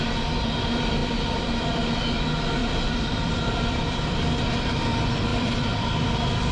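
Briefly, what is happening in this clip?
Coal hopper cars of a Union Pacific freight train rolling steadily past on the rails.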